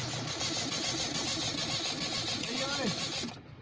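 Suzuki Cultus 1000cc three-cylinder engine cranking on the starter with an even, rapid pulse, after its head gasket replacement. It stops suddenly about three and a half seconds in.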